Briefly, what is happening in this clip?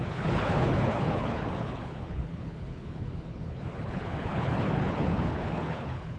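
Small sea waves breaking and washing up the shore.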